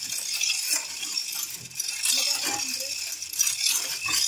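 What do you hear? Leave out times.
Manual chain hoist lifting an engine: chain links clinking and rattling in irregular sharp clicks as the hand chain is pulled and the hoist ratchets.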